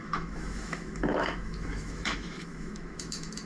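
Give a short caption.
Light clicks and taps of hands and a screwdriver working on a Rega Apollo CD player's transport as it is screwed back down onto its suspension.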